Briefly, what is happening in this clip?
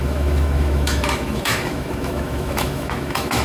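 Plastic bottom cover of an Acer laptop being prised off by hand, its retaining clips letting go in a series of sharp, irregular clicks and snaps.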